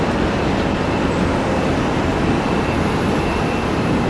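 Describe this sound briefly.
Boeing 767 freighter's twin jet engines running at taxi power, a steady rumble and hiss with a faint high whine.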